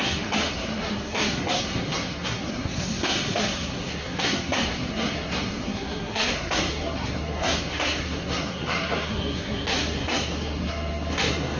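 Linke Hofmann Busch passenger coaches of a train rolling past, their wheels clacking over the rail joints in regular double beats about once a second, over a steady low hum.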